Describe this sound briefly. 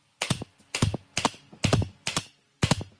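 Rapid series of sharp taps and knocks on wood, as in hammer or mallet work on pallet boards.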